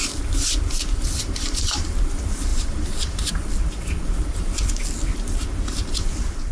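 Gloved fingers spreading Red Line assembly lube onto engine main bearing shells, making irregular soft scuffs and light ticks over a low steady hum.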